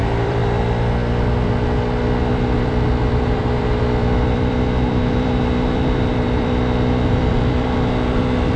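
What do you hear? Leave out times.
Motor scooter engine running at a steady cruising speed.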